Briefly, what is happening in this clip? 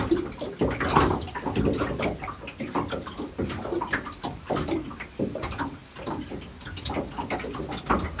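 Small waves lapping and slapping against an aluminium boat hull, an uneven run of small splashes and light hollow knocks.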